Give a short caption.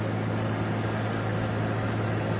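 Aircraft engines droning steadily and loudly, with a strong low hum under a wide rushing noise.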